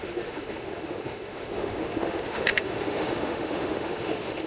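Surf washing and foaming against breakwater boulders, a steady rushing noise, with a quick double click about two and a half seconds in.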